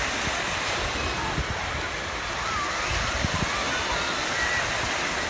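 Busy beach ambience: small waves washing onto the sand under the chatter of many distant voices and children, with wind buffeting the microphone.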